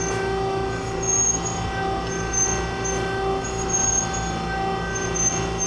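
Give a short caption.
Harig EZ-Surf II surface grinder running, its grinding wheel spinning and its hydraulics on while the table is jogged hydraulically.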